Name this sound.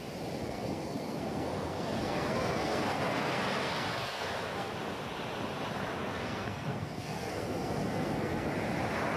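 sea waves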